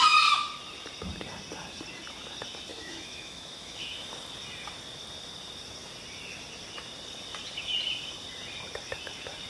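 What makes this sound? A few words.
rooster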